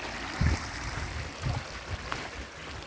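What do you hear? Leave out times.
Shallow river water trickling and flowing over stones and around sandbags, a steady wash of sound. About five soft low thumps sound through it.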